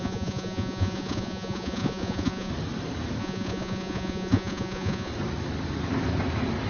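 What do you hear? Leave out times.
Aceretech ACS cascade plastic-film pelletizing line running, a steady loud machine noise as film is fed in and processed.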